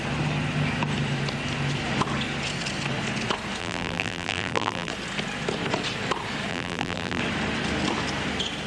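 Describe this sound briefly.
Tennis rally on a hard court.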